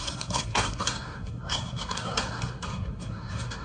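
Paper banknotes being handled and set into a clear plastic cash-sorting tray: soft paper rustling with scattered light clicks and taps, the sharpest about half a second in.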